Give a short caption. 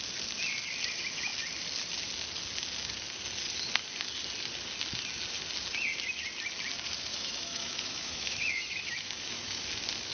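Steady hissing rush of a bicycle ride on asphalt, from wind on the microphone and tyres rolling.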